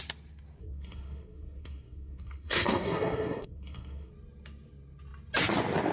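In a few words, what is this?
shotgun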